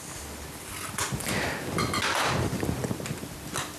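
Scissors snipping the corner off a plastic sachet of sucrose powder: a few short, sharp cuts and crinkles of the packet, the loudest about two seconds in.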